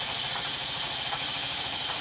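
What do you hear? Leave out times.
Band sawmill running steadily: the machine's drive drones evenly under a constant high whine.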